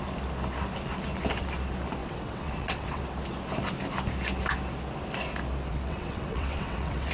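Raw chicken being torn apart by hand over a metal bowl: soft wet handling sounds with a few sharp clicks and cracks, the loudest a little under four and a half seconds in, over a low steady hum.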